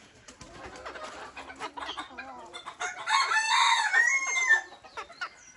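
A rooster crowing once, starting about two and a half seconds in and lasting under two seconds, with chickens clucking quietly before it.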